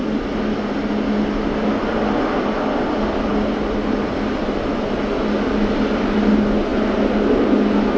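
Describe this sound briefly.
Boeing 777-300ER's GE90-115B turbofan engines running at low taxi power as the jet taxis, a steady whine-and-rush with a strong constant low hum, slowly growing louder.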